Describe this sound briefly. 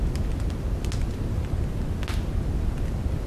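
Wood campfire crackling, with scattered faint ticks and three sharp pops.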